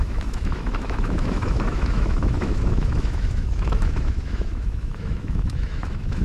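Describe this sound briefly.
Mountain bike descending a downhill trail: tyres running over dirt and loose stones with constant clattering and rattling of the bike over rocks, under a steady rumble of wind buffeting the microphone.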